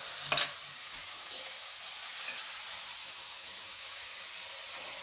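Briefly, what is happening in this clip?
Spice masala sizzling steadily in hot oil in a non-stick kadai over a low gas flame while a silicone spatula stirs it, the masala being cooked through in the oil.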